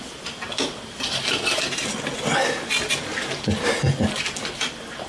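Slotted metal spatula tapping and scraping around the rim of a small cast iron skillet, loosening a baked pie from the pan, with light clinks and two dull knocks about three and a half seconds in.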